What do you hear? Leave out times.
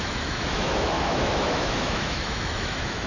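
Propeller motor of a foam FPV flying wing running with a steady hum.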